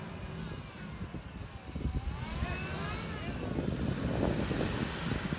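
Toyota Fortuner SUV driving hard over loose sand, its engine working and rumbling under load, louder for a moment about three-quarters of the way through. Voices call out briefly about halfway.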